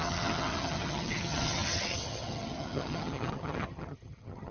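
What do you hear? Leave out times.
Class 66 diesel locomotive passing close by, its two-stroke V12 engine and wheels on the rails building to a loud peak and easing off.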